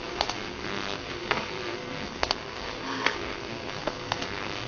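Computer mouse button clicking about seven times, some clicks in quick pairs, over steady background noise.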